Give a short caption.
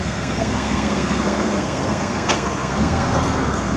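Steady low rumble with a hiss over it, like outdoor traffic-type background noise.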